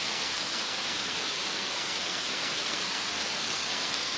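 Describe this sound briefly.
Steady, even hiss of outdoor background noise with no distinct events.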